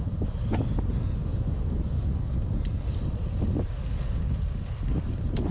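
Wind buffeting the microphone of a helmet-mounted camera while cycling, a loud, steady low rumble, with a few brief ticks.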